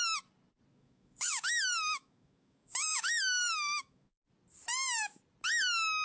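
Pug puppy howling: five high, thin howls with short pauses between, each rising and then falling in pitch, the last one drawn out longest.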